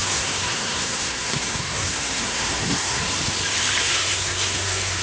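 A water jet from a hose sprays onto an alloy wheel and tyre, rinsing off wheel cleaner. It makes a dense, steady hiss of spray with a low hum beneath it, and cuts off abruptly a little after four and a half seconds in.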